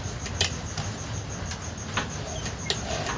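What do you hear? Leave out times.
Handling noises as a pump rotor is worked into an electric drill's chuck by hand: scattered light clicks and taps of plastic and metal.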